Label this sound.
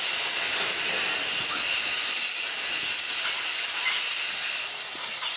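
steam locomotive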